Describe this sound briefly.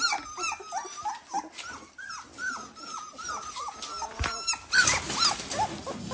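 Dalmatian puppies squealing and whining, many short high calls overlapping in quick succession.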